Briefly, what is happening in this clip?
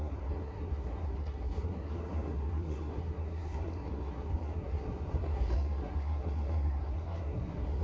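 Vande Bharat Express electric train running at speed, heard from on board: a steady low rumble of wheels on rail, with faint occasional clicks.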